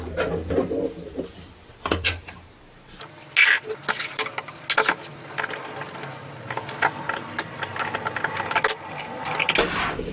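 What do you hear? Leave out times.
Metal parts of a vintage desk lamp being taken apart by hand: irregular clicks, knocks and clinks of the steel base, stem and gooseneck as they are worked loose and lifted off the base plate.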